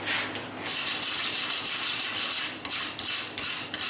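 Hand wire brush scrubbing forge scale off a glowing hot forge-welded cable billet on the anvil. It starts as fast, nearly continuous scrubbing, then breaks into separate strokes about three a second near the end.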